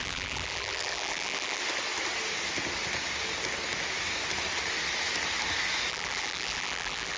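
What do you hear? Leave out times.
HO scale model passenger train rolling along the track: a steady rushing hiss of metal wheels on rail.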